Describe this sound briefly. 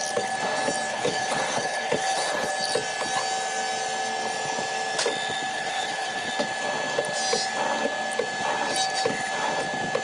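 A woodworking machine cutting a wooden board.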